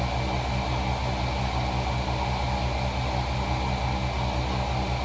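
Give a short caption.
A boat's motor running steadily under way, a loud low hum with a rapid, even throb.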